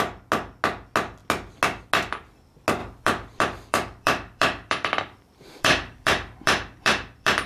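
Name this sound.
hammer and anvil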